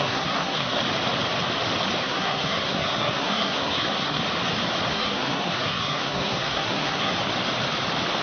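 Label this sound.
creek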